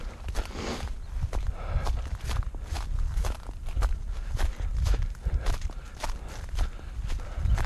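Running footsteps on a dirt path between rows of tea bushes, about two footfalls a second, over a steady low rumble.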